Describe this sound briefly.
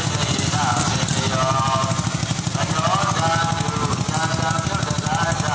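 A motorcycle engine idling steadily close by, under the voices of a crowd calling and talking in the street.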